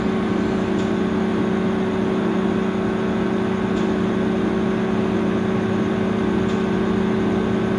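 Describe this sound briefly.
Steady electrical hum with a low drone and a few faint higher tones, unchanging throughout.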